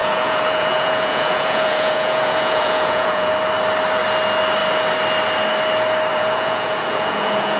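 Airliner engines running steadily: a continuous rush of air with two steady whining tones over it.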